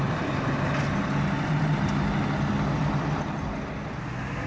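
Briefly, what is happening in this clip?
Diesel fire trucks driving past one after another, their engines running with the pitch rising and falling as they pull through.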